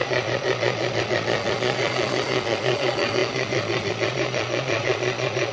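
A motor or engine running steadily with a low hum and a rapid, even pulse, several beats a second.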